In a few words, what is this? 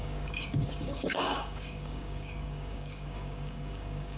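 fly-tying tools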